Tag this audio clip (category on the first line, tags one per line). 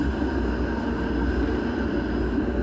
Sound effects > Vehicles
city
public-transport